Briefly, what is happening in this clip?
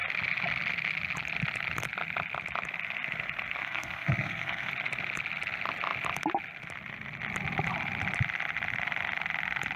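Dolphins recorded underwater through a phone in a plastic case: repeated short trains of rapid clicks over a steady hiss of sea noise, with a few dull knocks.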